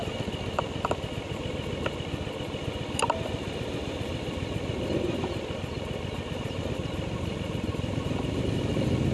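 Land Rover Defender and a motorcycle driving round a mountain-road hairpin: a steady low engine rumble that grows a little louder toward the end, with a few light clicks in the first few seconds.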